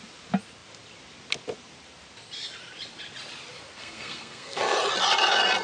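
A metal spoon knocking and scraping in metal cooking pots as food is dished out, a few sharp clinks early on, with birds chirping faintly. Near the end a louder, harsh noise lasts just over a second.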